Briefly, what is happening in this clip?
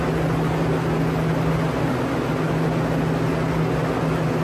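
Sagola 4600 spray gun with a DVR base air cap hissing steadily as it sprays sealer at about 28 PSI, full fan and full fluid, over a steady low hum.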